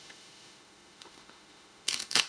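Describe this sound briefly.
Handling noises of cutting red duct tape with an X-Acto knife on a cutting mat.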